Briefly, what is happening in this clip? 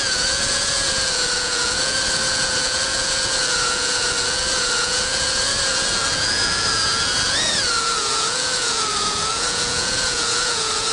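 FPV drone's brushless motors and propellers whining, heard from the camera on the drone.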